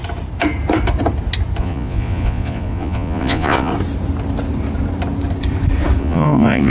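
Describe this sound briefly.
Small steel parts, a washer and the steering shaft hardware, clinking and tapping as they are handled and fitted by hand: a scattering of sharp metallic clicks.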